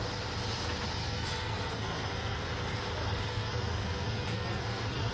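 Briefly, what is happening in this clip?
Steady low hum of the Astros II MK 6 launcher truck's diesel engine idling, heard inside the closed cab with the cab air conditioning running. A few faint clicks sound over it.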